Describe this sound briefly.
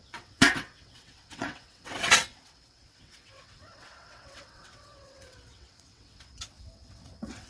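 Chickens in a farmyard, with sharp knocks and thumps among them.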